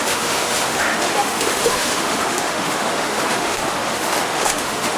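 Shallow woodland creek running with a steady rushing hiss, a few light clicks scattered through it.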